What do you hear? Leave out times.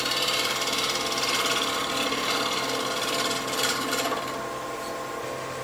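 Bowl gouge cutting a spinning monkeypod bowl blank on a wood lathe, a hiss that comes and goes as the tool is worked across the wood, over the steady hum of the lathe.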